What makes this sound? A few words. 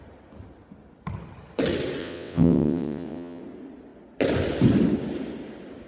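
ball impact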